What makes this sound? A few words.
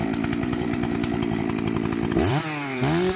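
chainsaw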